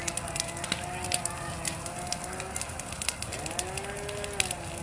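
Large brush-pile fire burning: many sharp crackles and pops over a low, steady rush of flame. A steady humming tone runs underneath, dipping and coming back about three and a half seconds in.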